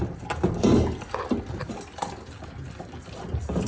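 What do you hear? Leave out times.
Labrador retriever eating kibble from a stainless steel bowl: scattered crunches and clinks against the metal.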